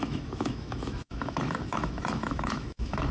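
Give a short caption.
Toothbrush scrubbing the plastic teeth of a dental model, a run of quick, irregular scratchy strokes.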